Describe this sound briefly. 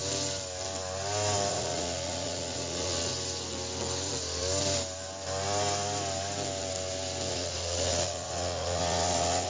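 Ogawa BG330 33cc two-stroke brush cutter running near full throttle, its 2.4 mm square nylon line cutting grass.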